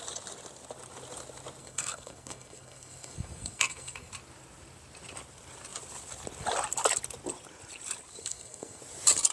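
Scattered light knocks, scuffs and small splashes of someone picking their way over wet rocks and a shallow tide pool with crab tongs, busier about six and a half seconds in and again near the end.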